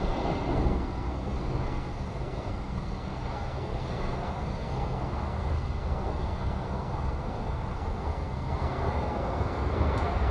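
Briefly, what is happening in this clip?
Jet engine rumble of a Boeing 737-800 with CFM56 turbofans, landing and rolling out on the runway.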